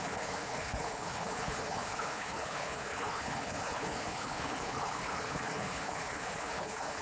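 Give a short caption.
Wide waterfall cascading over rock ledges into a pool: a steady rush of falling water.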